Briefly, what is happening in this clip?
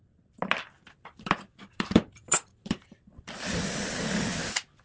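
Handheld power drill running in short trigger pulls, drilling into a wooden block.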